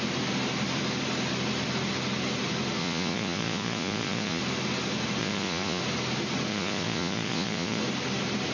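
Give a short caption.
Cabin drone of a Cessna 172XP in flight: its six-cylinder Continental IO-360 engine and propeller running steadily, heard from inside the cockpit.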